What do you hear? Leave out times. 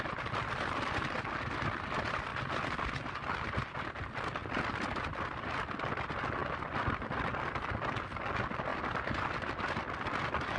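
Steady rush of wind and road noise recorded from a Yamaha Lexi scooter riding at speed.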